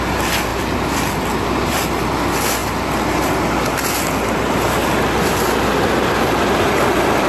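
Flood-swollen creek water rushing over a low stone dam and churning through rocks below it, a steady rushing noise.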